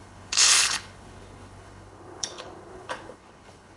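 A half-second hiss of aerosol penetrating oil sprayed through its red straw into a rusted pin hole, followed by a couple of short, light clicks.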